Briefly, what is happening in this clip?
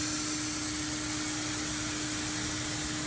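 Industrial machine running steadily: a constant mid-pitched hum over an even hiss, unchanging throughout.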